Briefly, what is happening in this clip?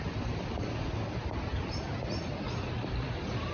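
Outdoor ambience: a steady low rumble.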